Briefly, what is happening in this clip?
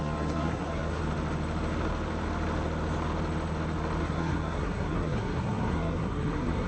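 Tractor-trailer's diesel engine droning steadily at highway speed with road noise, heard inside the cab.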